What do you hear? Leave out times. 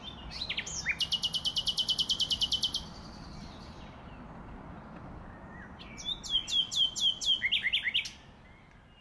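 Songbirds singing.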